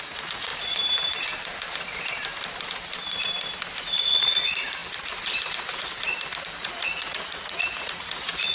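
Typewriter-style key clicks, rapid and evenly spaced at about five a second, as on-screen text types out. Behind them, a jungle ambience of short bird chirps and whistles and a steady high tone.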